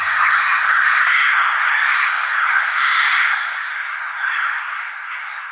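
A flock of crows cawing, many calls overlapping into a dense clamour that slowly fades.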